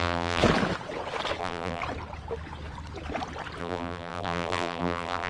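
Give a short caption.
Water sloshing and splashing around a golden retriever puppy as it wades through a shallow creek, heard close up.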